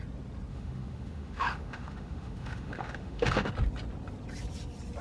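Steady low hum of a car cabin, with brief faint mouth and cup sounds of iced cold brew being sipped through a straw, the most noticeable about three and a half seconds in, ending in a soft thump.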